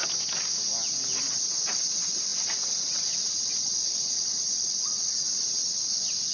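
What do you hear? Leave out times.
Steady, high-pitched insect chorus buzzing without a break, with a few brief faint clicks and rustles.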